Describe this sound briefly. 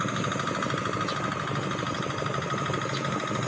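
An engine running steadily with a rapid knocking beat, and a steady high tone over it.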